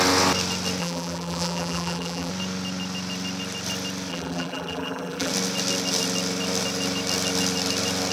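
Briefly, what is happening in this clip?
Petrol engine of a self-propelled, radio-controlled rotary lawnmower running steadily as it mows through tall grass.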